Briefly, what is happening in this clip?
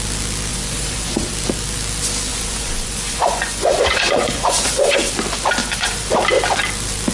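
Scuffing footsteps and short sharp clicks of two fighters circling each other, over a steady low hum of an old film soundtrack.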